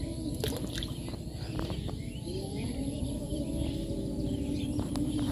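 Outdoor pondside ambience: a steady low hum whose pitch wavers slightly, with scattered faint ticks and clicks.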